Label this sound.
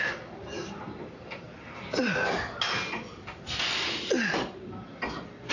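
grunting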